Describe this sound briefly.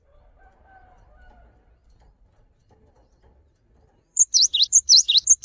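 Cinereous tit (gelatik batu) singing.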